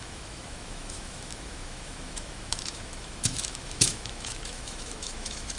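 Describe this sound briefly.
Scissors snipping crepe paper, with the paper rustling and small clicks as it is cut and handled.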